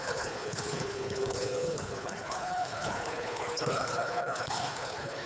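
Volleyballs being struck and bouncing on a hardwood gym floor during a team warm-up drill: a steady run of irregular sharp smacks. Players' voices call out in the echoing hall throughout.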